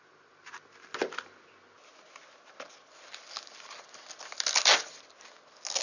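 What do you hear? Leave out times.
A clear plastic bag crinkling and being torn open.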